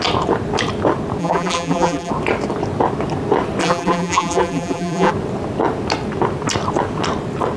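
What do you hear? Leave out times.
Close-miked chewing of chewy sea snail meat.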